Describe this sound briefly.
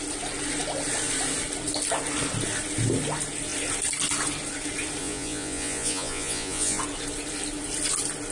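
Tap water running into a bathroom washbasin, growing louder, while a plastic drain-cleaning brush is worked in the plughole, with a few short knocks.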